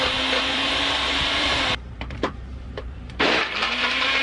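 Electric blender running in two bursts: the motor speeds up and holds steady, cuts off about two seconds in with a few clicks, then starts again about a second and a half later.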